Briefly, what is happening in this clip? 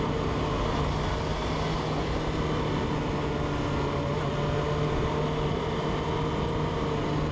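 Yamaha XJ6's inline-four engine running as the motorcycle rides along.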